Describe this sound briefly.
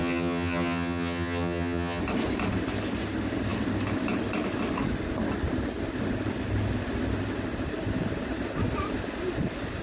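Wooden spatula stirring and scraping a thick tomato-onion masala as it sizzles in an aluminium kadai, with repeated short scrapes and knocks against the pan. This is the stage of frying the masala down until it is cooked through.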